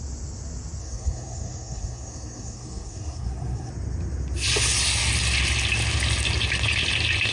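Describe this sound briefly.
Food frying in hot oil, sizzling steadily.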